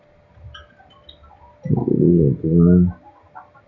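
A person's brief wordless hum, about two seconds in and lasting about a second, pitch dipping and then holding low.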